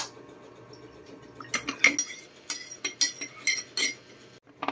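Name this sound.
dishes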